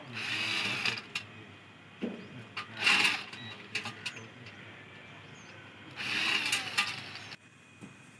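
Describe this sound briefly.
Cordless drill-driver running in about five short bursts, driving screws to fasten metal brackets onto horn loudspeaker stems. Sharp metal clicks and knocks of the parts come between the bursts.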